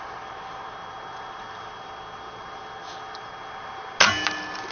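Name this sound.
air rifle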